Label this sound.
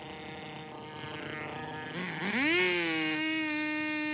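chainsaw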